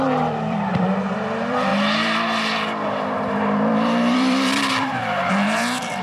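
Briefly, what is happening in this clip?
Drift cars' engines revving up and down repeatedly as they slide through corners, with bursts of tire squeal.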